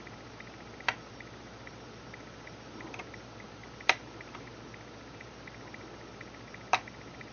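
Small metal screwdriver on the tiny gearbox screws of a brass N scale locomotive: three sharp little clicks, about three seconds apart, as the screw is adjusted, over a quiet background.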